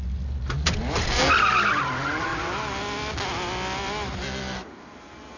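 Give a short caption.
Porsche 911 engine revving up with a rising note and accelerating hard, with tyre squeal as the wheels spin at the launch.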